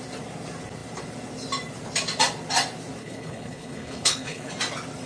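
Scattered clinks and clatter of dishes and metal utensils in a commercial kitchen, several sharp clinks a few tenths of a second to a second apart, over a steady low hum.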